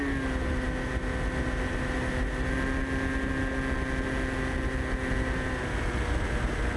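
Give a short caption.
Electric motor and propeller of a TBS Caipirinha flying wing whining steadily in flight over a constant wind rush, heard from the onboard camera.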